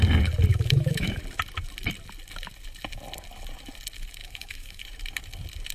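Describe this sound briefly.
Water sounds picked up by an underwater camera.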